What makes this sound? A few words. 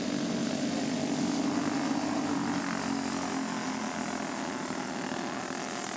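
race car engine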